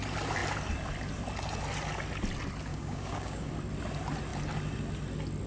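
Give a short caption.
A boat motor droning steadily on the river, a low even hum over a wash of background noise.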